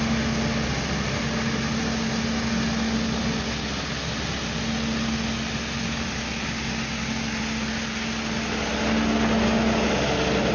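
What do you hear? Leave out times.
Compact street sweeper driving with its side brushes sweeping.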